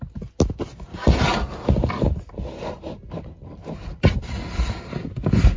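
Irregular knocks and scrapes as a litter of kittens scramble and shuffle about in a plastic tote close to the microphone.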